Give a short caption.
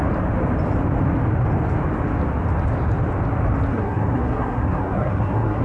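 Jet engine roar of a Boeing 747-400's four Rolls-Royce RB211 turbofans on final approach, a steady low rumble heard from the ground.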